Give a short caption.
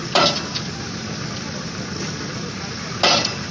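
Hammer blows on a sheet pile being driven into dense clayey soil.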